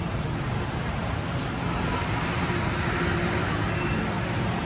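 Steady road traffic noise on a busy street, with engines running and the hubbub of a crowd of passers-by.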